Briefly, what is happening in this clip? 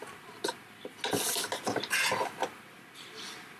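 Clear cellophane bag crinkling and paper rustling in short scattered bursts as hands handle a small wrapped paper box and its ribbon.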